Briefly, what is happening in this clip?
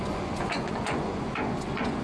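SNCF BB 67400 diesel locomotive idling steadily at close range, with scattered metallic clinks and knocks as the screw coupling and brake hoses are handled to couple it to a tank wagon.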